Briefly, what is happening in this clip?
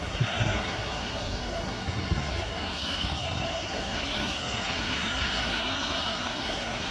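Hawker 800XP business jet's twin turbofans running with a steady whine at low taxi power.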